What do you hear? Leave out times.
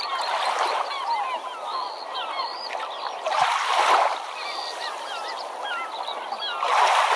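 A large flock of birds calling all at once, many short overlapping calls.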